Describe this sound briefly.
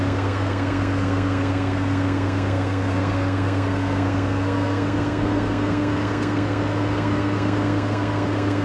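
Engine of a 1998 Bombardier BR-160 snowcat running steadily as the machine pushes snow with its front blade, heard from the cab.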